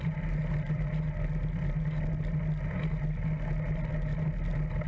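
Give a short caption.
Steady rolling and wind noise of a bicycle riding over asphalt and gravel, picked up through the frame by a GoPro Hero 2 mounted on the seat post, with a loud constant low drone.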